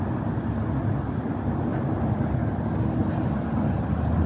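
Road traffic rumbling steadily, with a deeper low drone growing louder near the end.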